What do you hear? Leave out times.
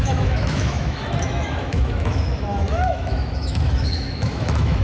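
Volleyballs being hit and bouncing on a hardwood gym floor.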